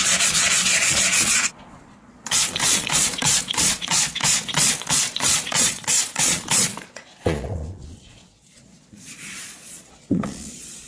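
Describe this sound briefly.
Sandpaper scraping back and forth by hand along a rusty steel air-gun tube, the International Delux Model 95's, wet with rusty water.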